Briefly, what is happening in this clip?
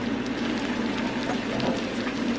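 Bobcat E42 mini excavator's diesel engine running steadily under load while digging, with scattered clicks and rattles of dirt and rock.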